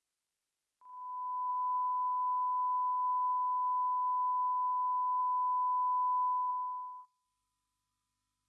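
Line-up test tone that goes with colour bars: one unbroken steady beep at a single pitch, about six seconds long, starting about a second in and cutting off abruptly.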